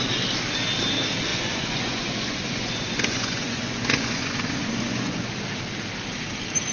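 Several motorcycles riding slowly past in a parade column, engines running at low revs. A few short sharp clicks sound over it.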